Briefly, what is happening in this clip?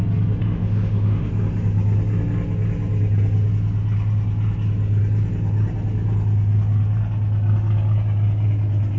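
Twin-turbo LSX V8 of a Buick Skylark running at a steady idle as the car is pulled onto an alignment rack.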